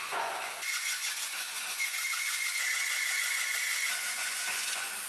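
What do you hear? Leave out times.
Makita bandsaw cutting a block of Indian rosewood (sheesham): the saw running as the blade hisses through the wood.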